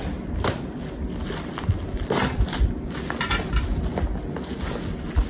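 Thin plastic wrapping crackling and crinkling as it is peeled off a cardboard box, with irregular sharp crackles and a few louder snaps.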